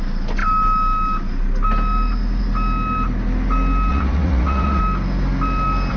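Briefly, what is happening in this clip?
JCB 3CX backhoe loader reversing.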